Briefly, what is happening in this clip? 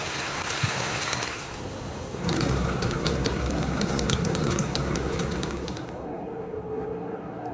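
Kibbeh deep-frying in hot oil, sizzling with many small crackles and pops.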